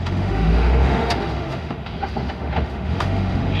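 Engine and road noise heard inside the cabin of a moving ambulance, the engine's low rumble swelling about a second in, with a few light knocks.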